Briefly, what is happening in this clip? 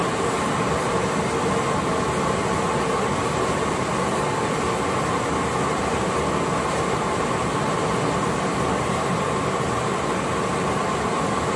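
Glass-workshop machinery running with a steady mechanical hum that holds several steady tones.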